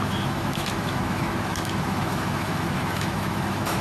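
A few faint, scattered clicks of a telescopic carbon fishing rod's metal line guides and tip section being handled, over a steady low background hum.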